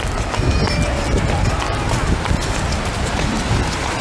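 Footsteps on beach sand and the jostle of a hand-held camera carried at a walk: irregular soft thuds and clicks about twice a second over a low rumble.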